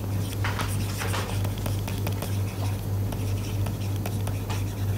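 Stylus writing on a tablet screen: handwriting strokes heard as a string of faint ticks and light scratches, over a steady low hum.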